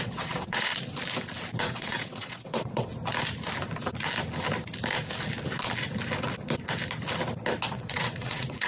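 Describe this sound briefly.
Hands crushing and crumbling blocks of gym chalk: a fast, dense run of crisp snaps and crunches as the blocks break apart.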